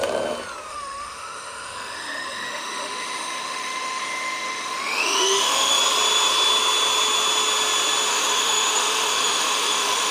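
Electric mixer motor whining as it mixes cookie dough, its pitch wavering under load, then rising to a higher steady whine about five seconds in.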